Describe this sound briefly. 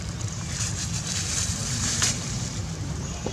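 Thin plastic bag crinkling as a young macaque handles and chews it.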